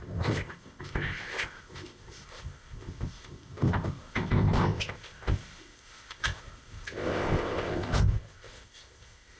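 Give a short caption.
Metal wire shelf unit knocking and clattering as it is handled and moved.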